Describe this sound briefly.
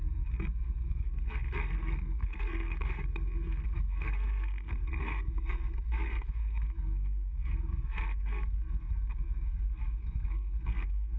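ATV engine running steadily while riding a bumpy dirt trail, with frequent knocks and rattles from the jolting ride.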